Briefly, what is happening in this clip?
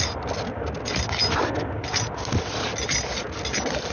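Small metal hand shovel digging into damp forest soil.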